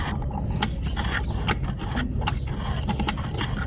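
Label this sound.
brush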